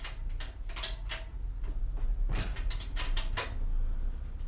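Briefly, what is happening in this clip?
Bicycle repair handling noises as a rear wheel is taken off for a flat inner tube: scattered clicks, knocks and rattles of metal parts and tools.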